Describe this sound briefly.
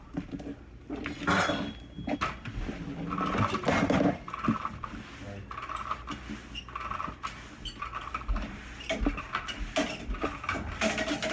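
Flat mop being pushed back and forth over a vinyl floor, its head knocking and scraping in short strokes.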